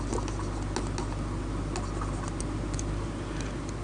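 Pen tapping and scratching on a writing tablet as someone writes: a scatter of faint, sharp clicks, the loudest about a second in, over a steady low hum.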